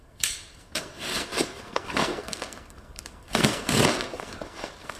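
A cardboard shipping box being opened by hand: cardboard and plastic packaging rustling and crinkling in irregular bursts. It starts suddenly about half a second in, and the loudest crackles come around three and a half seconds in.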